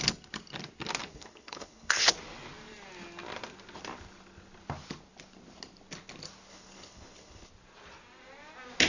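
A key rattling and clicking in a brass door-knob lock, then a wooden door being opened, with scattered clicks and knocks. A heavier thump comes near the end.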